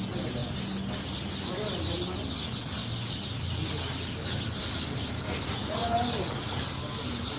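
Many caged songbirds chirping and twittering at once in a dense, high, unbroken chorus.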